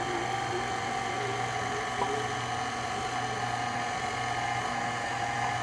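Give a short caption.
KitchenAid Artisan stand mixer's motor running at a steady speed, a whirring hum, as its flat beater works masa dough in the stainless steel bowl while broth is added.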